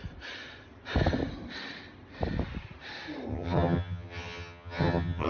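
A man's heavy, forceful breathing, four hard breaths about a second and a quarter apart, with fainter breathing between them: catching his breath between heavy single reps of a rest-pause leg press set.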